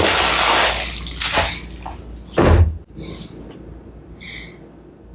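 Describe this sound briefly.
A cardboard box unboxed by hand on a wooden table.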